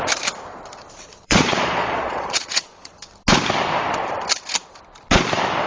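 Pump-action 12-gauge shotgun fired three times, about two seconds apart, each blast followed by a decaying echo. Between the shots come short double clacks as the pump is worked to chamber the next shell.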